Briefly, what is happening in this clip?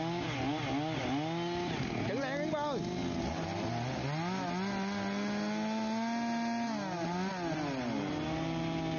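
Two-stroke chainsaw engine running steadily.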